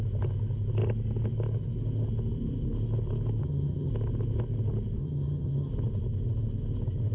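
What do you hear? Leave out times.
Tour speedboat's engines running hard at speed, a loud steady low drone mixed with rushing water, spray and wind crackling on the microphone.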